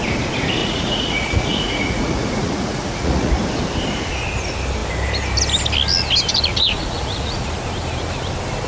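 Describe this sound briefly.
Outdoor ambience: small birds chirping on and off over a steady low background noise.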